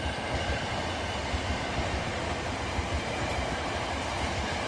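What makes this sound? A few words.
electric train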